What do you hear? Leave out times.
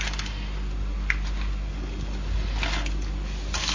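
Baking parchment paper rustling and crinkling in a few short bursts as pastry dough sheets are laid out and smoothed on it.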